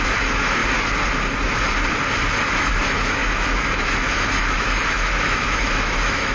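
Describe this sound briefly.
Honda CBF500 parallel-twin running steadily at road speed, heard through a helmet-mounted camera, mixed with a constant rush of wind over the helmet.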